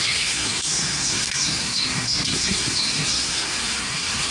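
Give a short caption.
Small birds chirping and calling on and off over a steady low outdoor background, with a few sharp knocks now and then.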